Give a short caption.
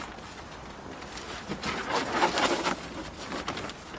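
Rustling and crinkling of an umbrella-style windscreen sun blind being opened and pressed into place inside a car, with bursts of handling noise.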